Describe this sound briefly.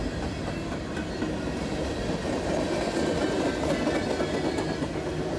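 Freight train's tank cars and covered hopper cars rolling past, a steady rumble with the wheels clicking over the rail joints.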